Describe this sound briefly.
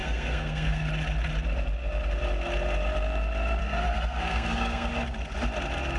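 Onboard sound of a Caterham Seven's four-cylinder engine at speed on track. It rises in pitch under acceleration and drops back at the gear changes and lifts, several times over. A heavy low rumble of wind buffeting the microphone in the open cockpit runs underneath.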